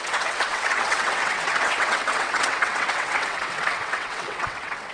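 Audience applauding: a dense, steady clapping of many hands, easing slightly near the end.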